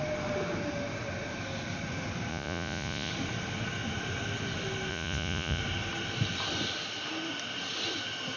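Sanyo 6000 series electric multiple unit pulling into a station and slowing. The motor whine falls in pitch and the wheels rumble on the rails, with steady high-pitched tones over them. The rumble fades out about six and a half seconds in as the train nears its stop.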